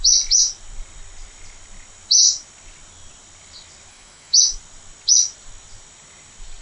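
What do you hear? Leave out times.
A bird chirping.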